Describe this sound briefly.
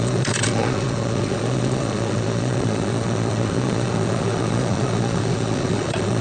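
Steady low hum of room or equipment noise, with a few sharp small clicks and taps, one of them doubled, as small plastic miniature parts are handled and fitted together.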